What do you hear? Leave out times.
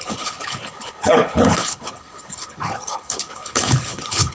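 Tibetan mastiff puppies barking and yelping.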